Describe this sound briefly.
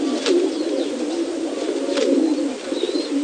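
Domestic pigeons cooing faintly, low overlapping coos from several birds, with a few faint ticks.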